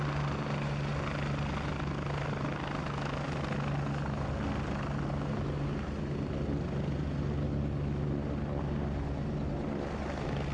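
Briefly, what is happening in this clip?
Agusta A109E Power twin-turbine helicopter flying low and hovering.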